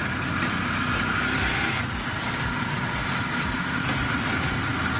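Motorcycle-driven tricycle running steadily along a road, heard from inside the sidecar: continuous engine and road noise.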